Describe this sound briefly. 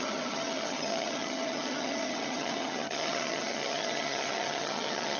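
Hyundai Wia KBN-135 CNC horizontal boring and milling machine running under power: a steady mechanical whir and hum with several tones that shift in pitch at a few points, and a few faint clicks.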